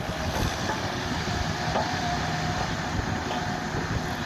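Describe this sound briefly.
Kobelco SK220 excavator's diesel engine running under load as it digs and dumps soil, with a higher-pitched tone that comes and goes.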